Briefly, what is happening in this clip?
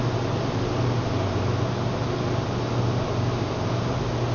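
Steady low mechanical hum of running commercial kitchen equipment, such as a ventilation fan.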